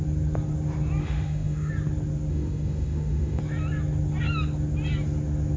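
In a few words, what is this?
bird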